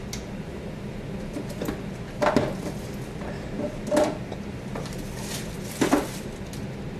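Handling noise: objects being moved about on a countertop, with three short clattering knocks (about two and a half, four and six seconds in) and a few lighter clicks, over a steady low room hum.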